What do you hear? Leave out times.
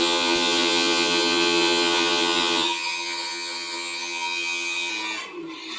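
Homemade PVC vacuum cleaner's brushless motor and fan running with a steady whine.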